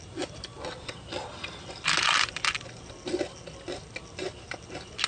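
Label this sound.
chewing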